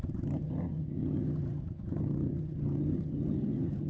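A 2017 Honda Grom's 125 cc single-cylinder engine revved up and dropped back about four or five times in a row, the rear wheel spinning on snow in attempted donuts.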